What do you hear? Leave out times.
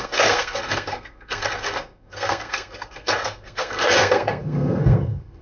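A teaspoon clinking and scraping against glass jars in a run of quick knocks and rattles.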